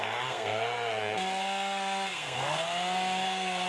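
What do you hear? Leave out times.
Two-stroke Stihl chainsaw cutting through a fallen tree.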